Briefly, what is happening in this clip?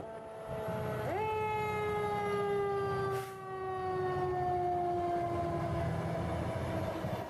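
Fire department aerial ladder truck pulling out to respond, its diesel engine rumbling.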